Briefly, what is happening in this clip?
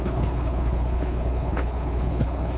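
A boat's engine running steadily with a low, even hum.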